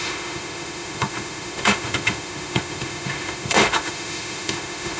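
Plastic clips of a laptop's base panel snapping free as a plastic pry tool works along the back edge: two sharp clicks about two seconds apart, with a few fainter ticks between.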